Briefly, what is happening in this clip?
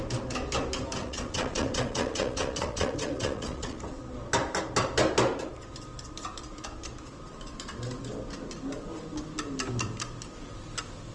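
Metal spoon beating eggs in a small stainless-steel bowl.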